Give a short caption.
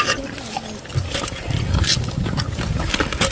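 Eating by hand from a metal pot of stiff porridge: soft squelches of fingers working the porridge, chewing, and scattered sharp clicks.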